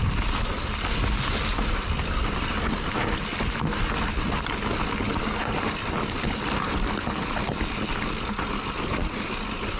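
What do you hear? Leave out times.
Mountain bike being ridden along a trail: wind rushing over the microphone and tyre noise on the dirt, with the bike rattling and knocking over bumps. It eases briefly near the two-thirds mark.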